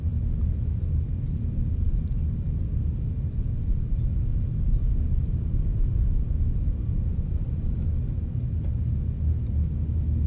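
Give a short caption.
Low, wavering rumble of wind buffeting a small camera's microphone.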